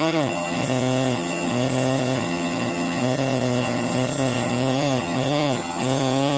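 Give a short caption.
Husqvarna 395XP two-stroke chainsaw running at full throttle, its chain cutting through a large trembesi (rain tree) log.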